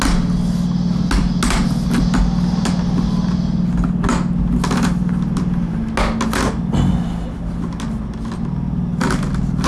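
Plastic laptop display bezel being pried off by hand: a dozen or so sharp, irregular clicks and snaps as its retaining clips release. A steady low hum runs underneath.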